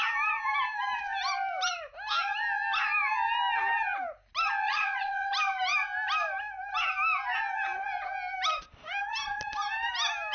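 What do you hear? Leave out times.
A small dog and children howling together.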